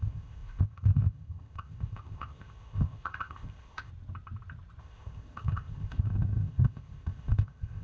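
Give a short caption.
Wind rumbling and buffeting on the microphone of a sailing dinghy under way, with water splashing against the hull and frequent sharp knocks and clicks.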